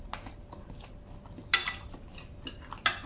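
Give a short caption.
A person chewing a mouthful of noodle salad.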